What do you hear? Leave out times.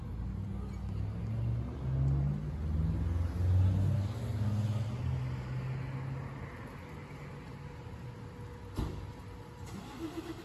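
Fire engine's diesel engine running in the station bay and pulling out.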